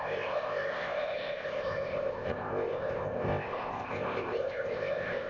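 Racing engines of a Formula One car and a V8 Supercar revving hard during burnouts, a high sustained engine note that wavers up and down from about halfway through.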